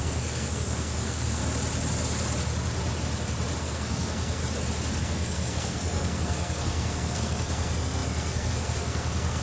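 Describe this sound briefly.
Speedboat engine running steadily at cruising speed, a loud low drone, with water rushing past the hull and wind on the microphone.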